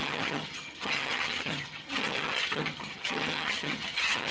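Sledgehammer blows smashing a hollow concrete block wall, about one a second, each crash followed by broken block and rubble clattering down.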